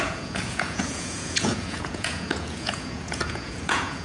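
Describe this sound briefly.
Small blade prying and scraping along the seam of a plastic power bank casing, with faint handling noise and scattered sharp clicks and snaps.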